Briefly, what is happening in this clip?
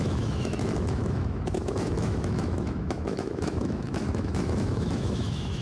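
Mascletà firecrackers detonating in a dense, unbroken barrage of bangs, with a few short falling whistles over the top.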